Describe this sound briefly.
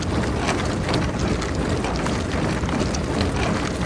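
Dishwasher spray arms rotating and spraying water inside the tub, a steady rush with a faint patter of droplets: the normal sound of a wash cycle.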